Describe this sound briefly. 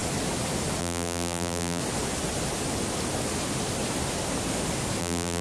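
Steady, even rush of water falling from a tall waterfall.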